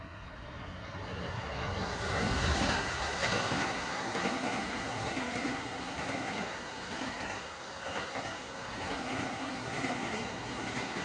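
E231 series 1000 subseries electric multiple unit passing through at speed: its noise builds as it approaches, is loudest about two seconds in, then runs on as a rhythmic clatter of wheels striking the rail joints car after car, dropping away near the end as the last car passes.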